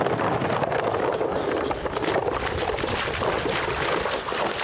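Water sloshing and splashing as a hunter in rubber waders wades through a shallow pond, with decoys splashing down as they are tossed out.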